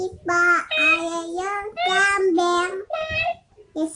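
Yellow plush dancing duck toy's speaker, a high child-like voice singing a short tune in held notes of about half a second each, with brief gaps between them.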